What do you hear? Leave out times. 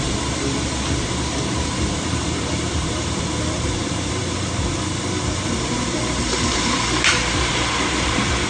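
Minced meat sizzling as it is stir-fried in a deep frying pan, with scattered sharp clicks of the spatula against the pan.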